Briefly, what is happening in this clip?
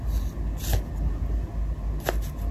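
Paper banknotes being handled and laid down on a cloth: faint paper rustles and a few light taps.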